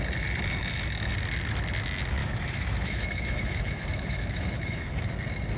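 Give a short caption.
Freight train boxcars and autoracks rolling past: a steady low rumble with a regular clicking of wheels over the rails.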